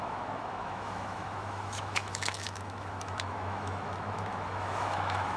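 Daihatsu Hijet's 550cc engine idling steadily with a low hum. A few light clicks come near the middle.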